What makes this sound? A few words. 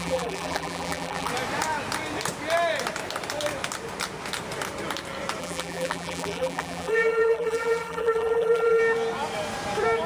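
bus air brakes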